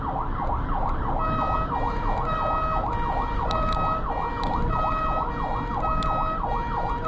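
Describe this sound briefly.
Ambulance siren heard from the responding ambulance.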